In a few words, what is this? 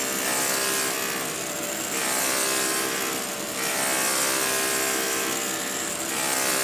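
hair clippers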